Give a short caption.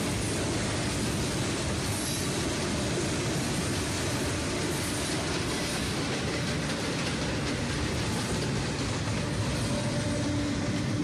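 CSX double-stack container freight train rolling past, its well cars carried on steel wheels over the rails in a steady, unbroken rolling noise.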